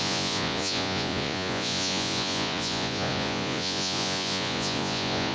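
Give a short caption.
Automatic PP woven bag cutting and sewing machine running: a steady mechanical din with frequent short clicks and bursts of hiss.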